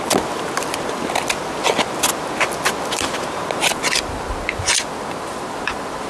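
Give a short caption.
A knife whittling a wooden stick: a string of irregular, sharp cuts and scrapes of the blade through the wood.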